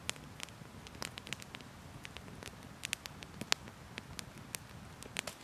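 Wood campfire crackling, with irregular sharp pops over a low steady rumble.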